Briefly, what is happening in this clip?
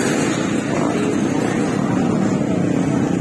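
Motocross dirt bike engines revving up and easing off as the bikes ride the track's turns and jumps.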